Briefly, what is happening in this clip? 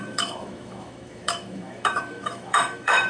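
A spoon clinking and scraping against a bowl as instant noodles are stirred and mixed with their seasoning.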